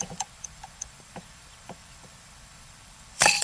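A single shot from a Brocock Ranger XR .22 PCP air rifle fitted with a 0DB moderator, one sharp crack about three seconds in, after a few faint ticks.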